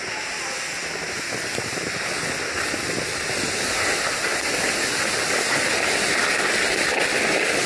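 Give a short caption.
Skis sliding and scraping over packed snow on a downhill run.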